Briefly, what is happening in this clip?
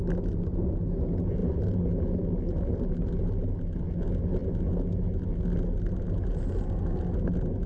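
Cyclocross bike being ridden over rough off-road ground: a steady loud rumble of wind and tyres on the microphone, with frequent small rattles and clicks from the bike.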